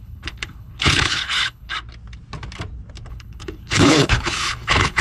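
Ryobi cordless drill driving screws into a weathered wooden board, in two runs: one about a second in and a longer one about four seconds in. Scattered clicks and knocks from handling the drill and board come between the runs.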